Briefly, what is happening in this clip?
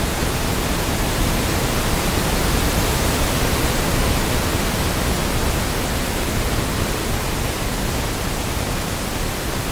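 Steady pink noise test signal from a Burosch AVEC audio-video reference test pattern.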